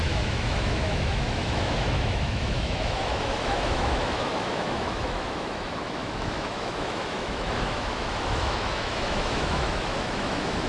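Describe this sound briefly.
Sea surf washing onto a beach, mixed with wind rumbling on the microphone.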